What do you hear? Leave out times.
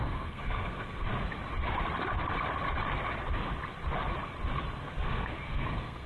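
Small sea waves lapping and sloshing against shore rocks, in repeated uneven surges.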